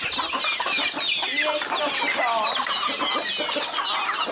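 A flock of chickens clucking and calling at feeding time, many short calls overlapping without a break.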